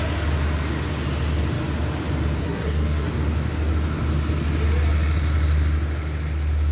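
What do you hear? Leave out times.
Passenger train coaches rolling past along the platform, with a steady low diesel engine rumble under the running noise.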